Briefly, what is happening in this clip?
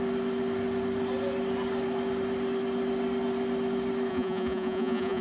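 Engine of a large crawler crane running at a constant speed, a steady unchanging hum.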